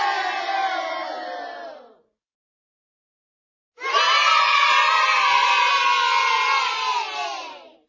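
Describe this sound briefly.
A group of children booing together.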